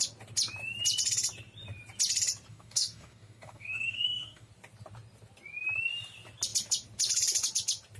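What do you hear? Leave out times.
Blue-winged leafbird (cucak cungkok) singing vigorously.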